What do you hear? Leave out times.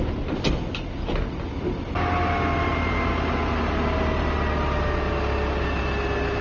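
Tractor diesel engines running steadily, over several cut-together shots.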